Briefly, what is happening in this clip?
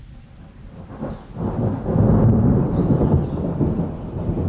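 Thunder rolling over steady rain.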